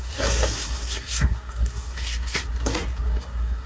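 Packaging being handled in a cardboard shipping box: scattered crinkles, rustles and small clicks as items are moved and a boxed eyeshadow palette is pulled out. A low steady hum runs underneath.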